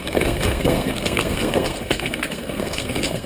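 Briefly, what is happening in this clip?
Mountain bike riding down a dusty dirt trail: a steady rushing noise with tyres crunching over dirt and stones and the bike rattling and clicking over bumps.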